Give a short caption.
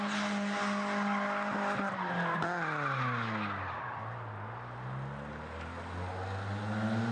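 Rally cars at full throttle one after another, among them a Ford Escort Mk2, a Renault Clio and a BMW E30 3 Series. Each engine's pitch climbs hard, drops back at every gear change and falls away as the car passes. Tyres skid at times.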